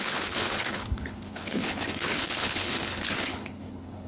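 Thin clear plastic bag crinkling as a skein of yarn is handled and slipped into it, in uneven bursts that die away near the end.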